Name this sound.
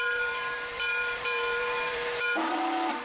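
locomotive bell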